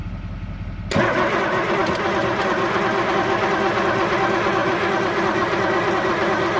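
The diesel engine of an older John Deere scraper being cranked over by its starter, starting about half a second in and turning steadily without firing, then stopping abruptly at the end. The injection pump is delivering no fuel to its lines, which is why the engine will not start.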